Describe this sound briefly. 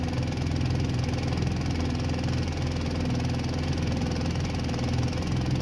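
Mudskipper long-tail mud motor with a 420cc single-cylinder four-stroke engine, running steadily under power.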